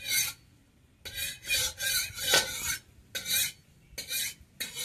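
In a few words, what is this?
scraping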